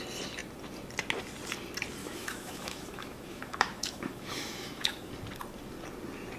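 A metal fork clicking and scraping in a bowl of rice as a forkful is gathered, with a man chewing a mouthful of food. A dozen or so sharp separate clicks, the loudest about three and a half seconds in.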